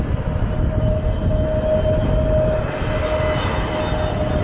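Twin-engine jet airliner on final approach with its landing gear down, passing low: a steady engine whine over a low rumble that grows brighter and louder as the aircraft nears.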